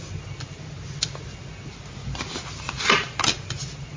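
Tarot cards being laid down and slid on a wooden tabletop: a few light, sharp taps with some rubbing, the sharpest about three seconds in.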